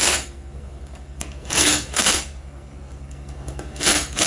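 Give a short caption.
Cordless drill/driver run in short bursts, three pairs of quick trigger pulls, driving the crankcase bolts into a McCulloch 10-10 chainsaw.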